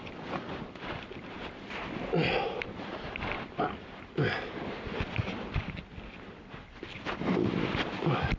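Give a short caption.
A man breathing hard and grunting with effort as he crawls through a tight lava-tube passage, with scrapes and rustles of his body and clothes against rock and sand.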